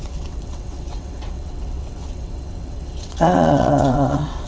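One short, low vocal sound lasting about a second, a little past halfway through, over faint rustling and ticking of plastic sticker packets being handled.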